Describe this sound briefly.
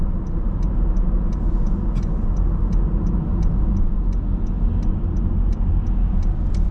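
A car driving, heard from inside the cabin: a steady low engine and road rumble. At times there is a faint, fast ticking.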